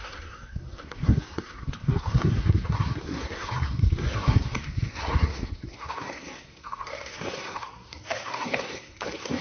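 Water splashing and sloshing as a cast net is gathered and hauled out of shallow pond water by a man wading in it. A run of short, repeated pitched calls, about two a second, sounds through the middle of it.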